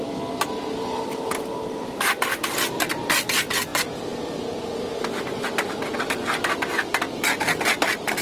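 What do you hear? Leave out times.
Plastic scoop shovel scraping across a concrete floor in repeated runs of short, rasping strokes with brief pauses, clearing dirt and goat manure.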